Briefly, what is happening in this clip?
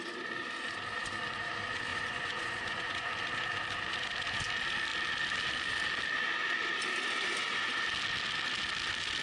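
Wind rushing past the camera and tyres rolling on asphalt during a fast downhill run on a road descent bike.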